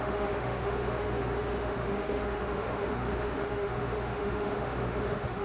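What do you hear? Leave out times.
ZT-18 horizontal directional drilling rig running steadily, its engine and hydraulics humming with a constant whine over a low engine drone.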